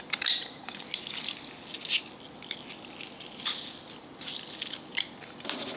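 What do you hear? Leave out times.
Kitchen food-prep handling sounds: scattered small clicks, knocks and rustles as shredded potato for latkes is worked in a bowl and flour is poured in from a paper bag.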